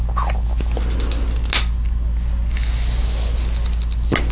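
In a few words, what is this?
cosmetic container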